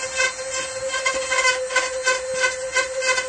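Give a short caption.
Small corded power tool cutting wood, running with a steady high whine over hiss.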